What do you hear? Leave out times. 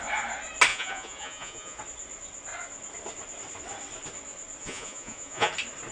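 Cardboard box and packaging being handled while a power adapter and its cable are taken out.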